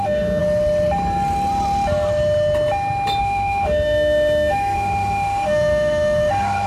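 Railway level-crossing warning alarm sounding a two-tone hi-lo signal, switching between a higher and a lower pitch just under every second, to warn that a train is approaching while the barrier is down. Motorcycle engines run underneath.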